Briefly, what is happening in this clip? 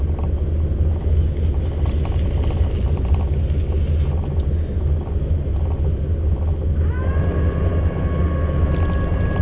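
Motor yacht's engines running slowly, a steady low drone.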